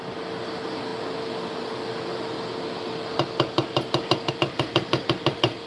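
Steady hum of a running air fryer and microwave. About three seconds in comes a quick, even run of some fourteen sharp taps, about six a second: a spatula knocked against the rim of a metal saucepan of gravy to shake it off.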